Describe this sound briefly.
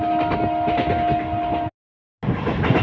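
MEMU electric commuter train heard from aboard while running at speed: a steady rumble and rattle of the wheels on the rails.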